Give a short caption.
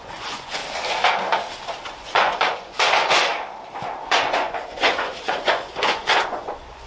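Thin titanium sheet of a roll-up stove pipe being flexed and rolled into a tube, giving an irregular run of sharp metallic crinkles and clacks.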